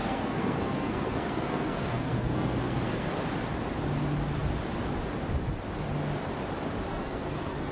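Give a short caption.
Steady rush of turbulent canal water churning under a strong tidal current and boat wakes, with wind buffeting the microphone. A faint low engine hum comes and goes.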